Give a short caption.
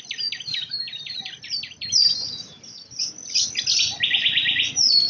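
Several wild birds singing and calling over one another.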